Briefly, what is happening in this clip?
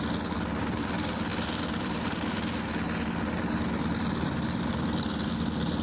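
Boat engine running steadily under a haze of wind and water noise.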